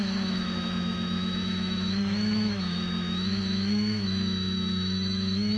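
X550AIOP quadcopter's electric motors and propellers humming steadily, with a high whine above the hum. The pitch dips briefly and comes back a few times as the throttle changes.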